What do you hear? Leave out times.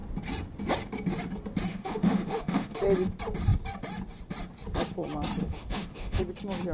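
Farrier's hoof rasp filing a horse's hoof on a hoof stand.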